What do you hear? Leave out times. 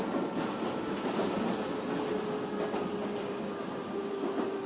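Onboard running sound of Nishitetsu 313 series car 365, heard over its motor bogie. A steady whine from the cardan-drive traction motor and gearing sits over the wheel and rail noise, with scattered rail-joint clacks.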